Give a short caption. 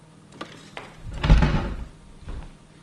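Wet soaked grains being scraped and poured from a steel container into the stainless steel drum of a tabletop wet grinder: wet slopping with clinks and scrapes of metal on metal.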